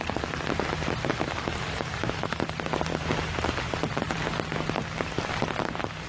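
Rain falling on a pond and the leaves around it: an even hiss with many sharp taps of single drops landing close by.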